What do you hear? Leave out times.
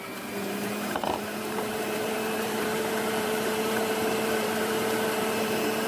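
Centrifugal juicer's motor running at high speed. Its pitch sags and recovers several times under load as carrots and kale are pushed into the feed chute, with loud bursts of grinding as they are shredded.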